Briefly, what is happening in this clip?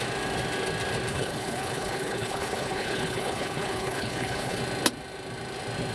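Steady cockpit hum of an MD-80 taxiing on its Pratt & Whitney JT8D engines at idle.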